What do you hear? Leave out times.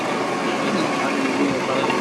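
SUS304 stainless-steel shaftless screw conveyor running under test, its drive motor and turning spiral making a steady mechanical drone with a constant hum.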